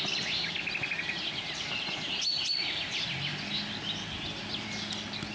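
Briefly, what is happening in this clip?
Songbirds singing: high chirps and rapid trills coming and going in several phrases, over a faint steady outdoor background.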